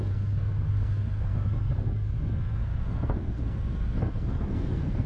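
Yamaha 115 outboard motor running steadily with the boat under way, a constant low hum, with wind buffeting the microphone.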